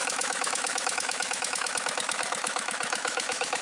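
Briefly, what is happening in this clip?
Petter single-cylinder diesel engine running steadily with a rapid, even knocking beat, driving a flat belt to a tube-well water pump.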